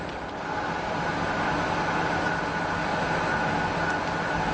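Steady machine hum and whir with a few faint steady tones, growing a little louder about half a second in, with a faint click near the end.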